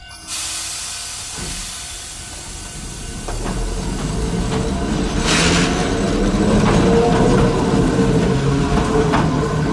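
Ueda Kotsu Moha 5252 'Marumado' electric railcar pulling away from the station. A hiss starts about half a second in. Then the rumble of the car grows louder as it gathers speed, with a few sharp clacks.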